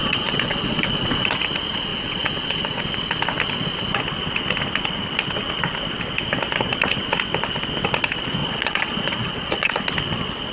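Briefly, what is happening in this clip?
Wood campfire crackling: irregular sharp pops and snaps from the burning logs, some coming in quick clusters, over a low steady hiss.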